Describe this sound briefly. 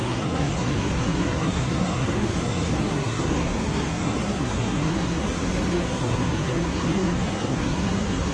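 Steady rush of air streaming over a glider in flight, heard from inside the cockpit: an even, unbroken whoosh with no engine behind it.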